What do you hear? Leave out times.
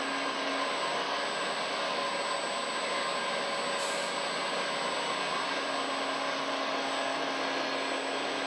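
Radio-controlled scale construction machines running: a steady whine of their electric motors and hydraulic pumps.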